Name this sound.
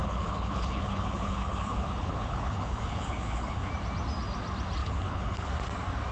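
road traffic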